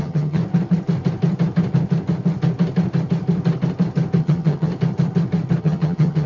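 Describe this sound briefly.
CNY portable embroidery machine stitching a single-colour design at raised speed, its needle bar and hoop drive making a fast, even run of needle strokes.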